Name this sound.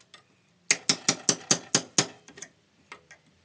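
drill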